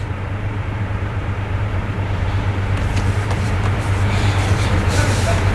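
Steady low hum with a rumbling noise on an open live-broadcast audio line, slowly growing louder and cutting off abruptly at the end.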